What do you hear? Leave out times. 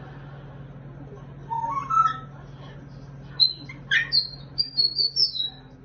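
Congo African grey parrot whistling and chirping.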